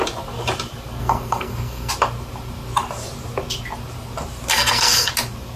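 Light, scattered clicks and taps of small metal and plastic parts being handled around the needle plate and presser foot of a Jaguar CD-2202W sewing machine as it is put back together after cleaning. A brief scraping rustle comes about four and a half seconds in.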